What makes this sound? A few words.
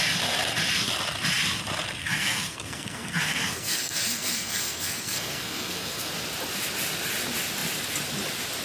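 pot scraping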